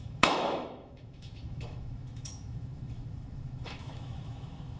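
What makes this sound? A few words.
pistol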